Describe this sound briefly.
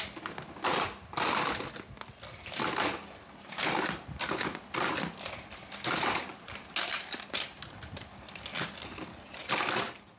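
Hard plastic toy elephants and a plastic toy truck and cage clattering and tapping against each other and on a tile floor as they are handled.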